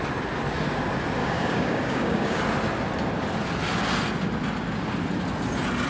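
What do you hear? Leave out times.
Double-stack container train's loaded well cars rolling past: a steady rumble of steel wheels on rail, with a few brief knocks scattered through it.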